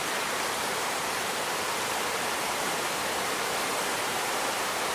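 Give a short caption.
A swollen river in flood rushing past in a steady, unbroken wash of water; the river is normally a slow-moving stream.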